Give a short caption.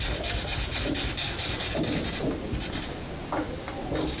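Felt-tip marker scribbling on paper in quick back-and-forth strokes, colouring in a solid black area, in several runs broken by brief pauses.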